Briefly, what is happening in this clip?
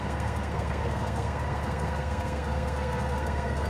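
Detroit Diesel Series 50 EGR inline-four diesel bus engine droning steadily at freeway cruising speed, heard from inside the cabin, with road noise and a steady whine over a deep low rumble.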